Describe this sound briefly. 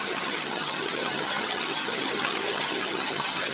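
Steady outdoor background hiss in a forest canopy.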